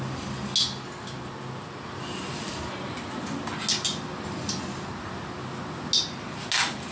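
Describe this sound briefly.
A few light, sharp clicks and taps of ornaments being handled on an artificial Christmas tree, over a steady background noise.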